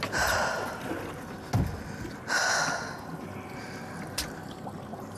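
Two hard exhales of frustration from an angler whose line has just gone slack on a hooked fish, with one sharp thump on the boat's deck between them, a foot stomped in anger. A faint click follows near the end.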